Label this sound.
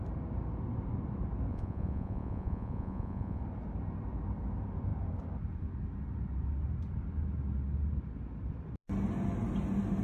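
truck engine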